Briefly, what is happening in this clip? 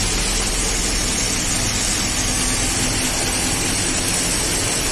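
Steady low engine rumble with a broad hiss of tyres on a wet road, heard from inside a moving vehicle's cabin.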